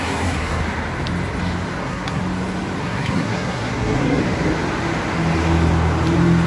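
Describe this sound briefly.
Street traffic: cars driving past on a city road, a steady wash of tyre and engine noise.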